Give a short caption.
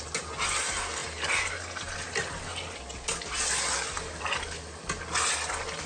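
A metal spoon stirs and scrapes meat and onions around a stainless steel pot, with repeated clinks against the pot, while the meat fries.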